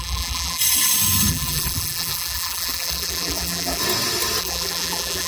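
Water rushing into freshly re-soldered copper supply pipes as the water is turned back on: a sudden hiss about a second in, loudest for the first second or so, then settling to a steady hiss as the lines fill and pressurize.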